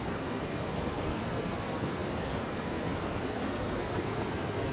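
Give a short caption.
Rushing water of a rocky mountain river.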